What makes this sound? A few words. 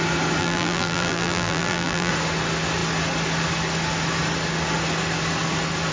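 band saw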